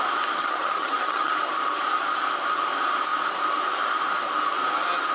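Microcut BNC-6500 heavy-duty flat-bed lathe turning a large metal cylinder under cut: a loud, steady machining noise with a high steady whine over it and light ticks scattered through it.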